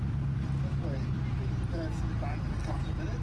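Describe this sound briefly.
T-34/85 tank's V-12 diesel engine running as the tank moves slowly, its pitch stepping up and down.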